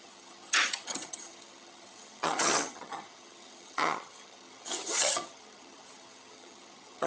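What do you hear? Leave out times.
Irregular clatter of metal rapid-action clamps being released and handled, with wooden jig pieces knocked and shifted as the mallet barrel is freed from the routing jig: a scattered series of sharp clacks and short rattles.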